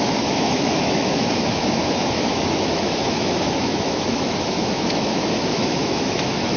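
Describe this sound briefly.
White water of a rocky creek rushing over cascades and small falls.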